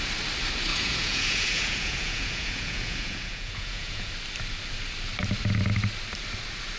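Ocean surf breaking and washing over a rocky shore platform, a hiss of white water that swells about a half to one and a half seconds in and then eases. About five and a half seconds in there is a brief loud low thump.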